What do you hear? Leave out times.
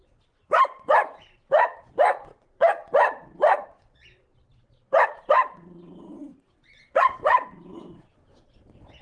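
Greylag geese honking.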